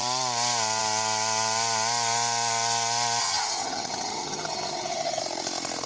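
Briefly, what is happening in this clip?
Stihl MS 381 two-stroke chainsaw cutting into a kapok trunk, running hard under load.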